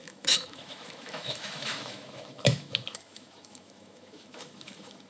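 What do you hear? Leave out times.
Metal rotisserie spit and its fork clicking and knocking against a wooden cutting board as a raw whole chicken is worked onto it.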